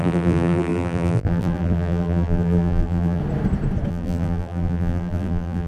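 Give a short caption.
Cabin noise inside a moving intercity coach bus: engine and road noise.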